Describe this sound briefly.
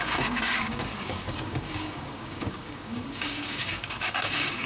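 Pages of a hardcover Leuchtturm1917 sketchbook with heavy 180 g/m² paper being turned and pressed flat by hand: irregular paper rustles and rubbing with small sharp ticks.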